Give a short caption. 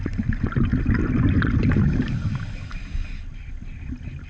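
Scuba diver breathing through a regulator, heard from inside the neoprene hood.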